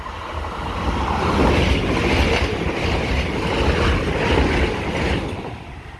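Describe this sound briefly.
Transport for Wales Class 175 diesel multiple unit passing at speed.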